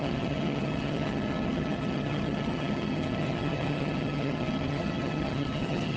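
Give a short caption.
Helicopter cabin noise in flight.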